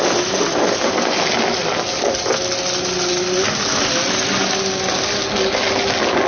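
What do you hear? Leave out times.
Vacmaster upright vacuum running over carpet, sucking up small hard mess-test debris: a steady motor whine whose pitch shifts up and down as it is pushed back and forth, with a constant patter of small clicks as the bits are pulled in.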